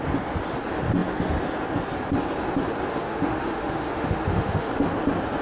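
Marker writing on a whiteboard: faint scratching with light, irregular taps as the letters are formed.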